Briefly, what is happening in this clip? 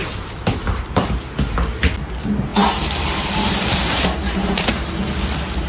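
Plastic bags crinkling and rustling as a box of packed cabbage and noodles is opened, in irregular crackles.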